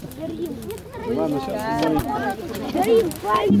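Overlapping chatter of several people talking at once, mostly high voices of women and children, with a couple of sharp clicks.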